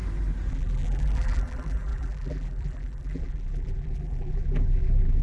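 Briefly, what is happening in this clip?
A car driving on a wet road, heard from inside the cabin: a steady low rumble of engine and tyres.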